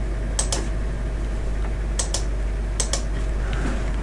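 Three short double clicks of buttons being pressed, spaced roughly a second apart, over a faint steady low hum.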